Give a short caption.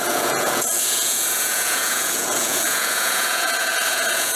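Small bench belt sander with a narrow belt running while a leaf-spring steel blank is pressed against it and ground: a rough grinding hiss over the motor's steady hum. The grinding changes abruptly several times.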